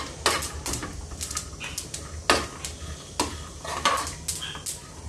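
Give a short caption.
Steel spatula stirring and scraping peanuts, dried coconut and sesame seeds as they dry-roast in a steel kadai, in repeated uneven scrapes and rattles against the pan.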